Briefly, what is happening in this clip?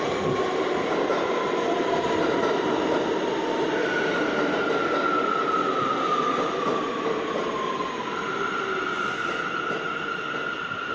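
Subway train running past along the platform track.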